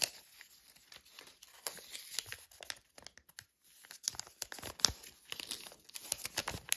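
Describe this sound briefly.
Paper and small plastic toy parts being handled on a table: scattered light clicks and two brief louder rustles.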